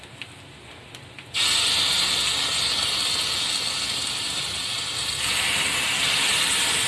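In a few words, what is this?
sizzling plate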